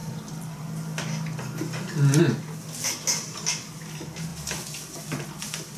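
People chewing pizza: soft, scattered mouth and chewing clicks over a steady low hum, with a short voiced 'mm' about two seconds in.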